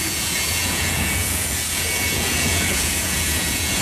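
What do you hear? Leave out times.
Covered hopper cars of a long freight train rolling past at close range: steel wheels running on the rail give a steady, unbroken rumble and rattle, with a high metallic hiss from the wheels.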